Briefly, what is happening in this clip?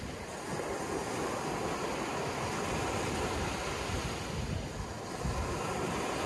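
Small ocean waves breaking and washing up a beach of crushed shells and fine shingle.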